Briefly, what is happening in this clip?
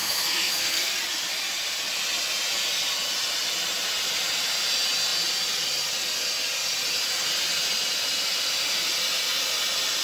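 Handheld electric disinfection fogger running.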